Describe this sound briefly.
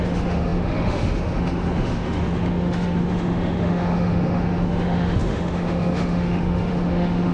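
Inside a city transit bus: the engine runs with a steady, constant low hum over a rumble, with scattered clicks and rattles from the cabin.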